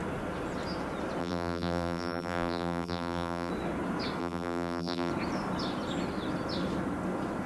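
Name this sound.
freight train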